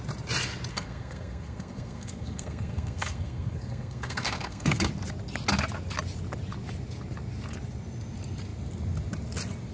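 Child's kick scooter on a concrete skatepark: several sharp clacks and knocks, with the loudest cluster about four and a half to five and a half seconds in.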